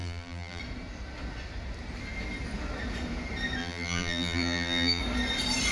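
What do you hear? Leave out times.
An EF510 electric locomotive towing a DE10 diesel locomotive passes at low speed.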